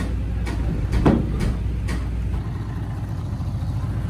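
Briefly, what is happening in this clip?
Bulldozer's diesel engine running steadily.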